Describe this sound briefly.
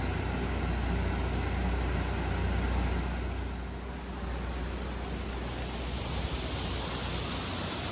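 Steady rushing of river water spilling through sandbag barriers, under a low steady engine hum.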